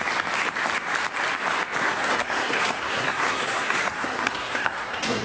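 Audience applauding: many hands clapping at once, dying away about four and a half seconds in.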